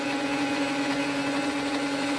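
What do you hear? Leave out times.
A few light clicks.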